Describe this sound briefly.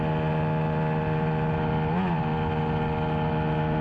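A Yamaha LC135's single-cylinder four-stroke engine, built up to 150cc, accelerating hard on track.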